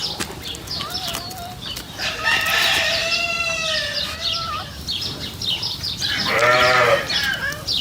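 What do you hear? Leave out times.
Farmyard animal calls.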